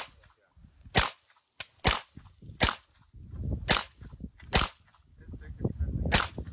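Thompson submachine gun ('Tommy gun') fired as single shots, eight of them about a second apart, each a sharp report.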